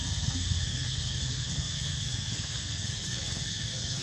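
Steady high-pitched drone of insects, with a low rumble underneath.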